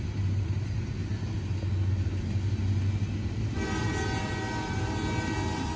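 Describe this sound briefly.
Diesel freight train rolling past close by: a steady low drone and rumble of the locomotives and freight cars over the rails. The locomotive horn sounds from down the line.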